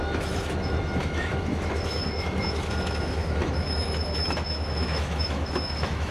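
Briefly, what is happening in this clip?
Diesel-hauled freight train passing close by.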